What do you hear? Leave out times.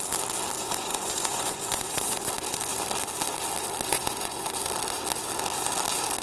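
Stick (shielded metal arc) welding arc at 160 amps, crackling and hissing steadily as the electrode runs a bead on steel plate.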